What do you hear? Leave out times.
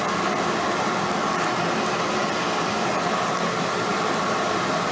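Blacksmith's coal forge fire burning dry whole feed corn: a loud, steady rushing of air and flame, with scattered small crackles and pops as the charcoal burns off in sparks while the fire gets established.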